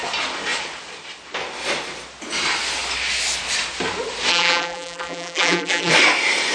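Scraping, rubbing and knocking of wood and loose parts as cables and modules are handled inside a stripped wooden organ cabinet. The loudest scrape comes about four and a half seconds in, followed by a few sharp knocks.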